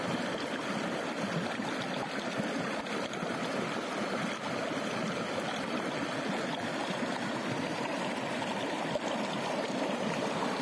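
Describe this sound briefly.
Shallow stream rushing over rocks, a steady, unbroken sound of running water.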